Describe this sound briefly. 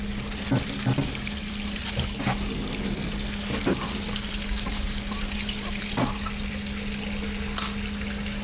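Parts-washer solvent streaming and splashing over a CV joint as old grease is washed out, with a steady low hum underneath. A few sharp knocks are heard along the way.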